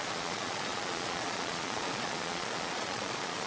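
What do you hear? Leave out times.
Steady rain falling on a wet concrete yard.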